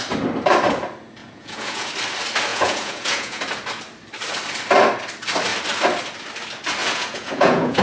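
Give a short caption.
Kitchen handling noise as more cheese is added.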